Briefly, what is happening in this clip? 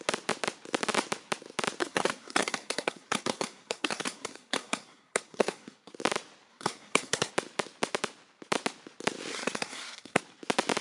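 Aerial fireworks bursting in rapid succession: a dense, continuous run of crackling pops and bangs.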